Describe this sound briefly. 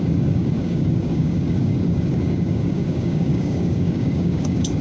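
Steady cabin drone of a Boeing 737 airliner heard from a window seat beside the wing: jet engine and airflow noise with a steady low hum, while the aircraft descends toward landing.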